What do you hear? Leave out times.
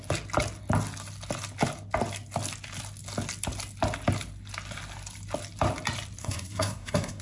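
A bare hand squishing and mixing wet blended fish paste with coconut milk and egg white in a plastic tub.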